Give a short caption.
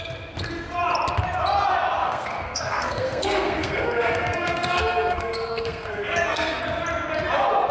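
Players' voices calling and chattering in a large, echoing gym, with a soccer ball being kicked and thudding on the hardwood court again and again.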